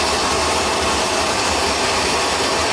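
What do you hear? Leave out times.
Steady jet-engine noise of aircraft running on an airfield, a continuous even roar and hiss that shifts slightly in tone a few times.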